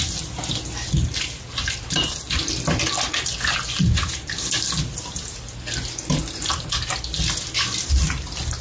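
Silicone spatula stirring and scraping a ground-beef and tomato-paste chili base in a stainless steel pot on a hot burner: irregular soft scrapes and knocks against the pot over a faint, steady sizzle.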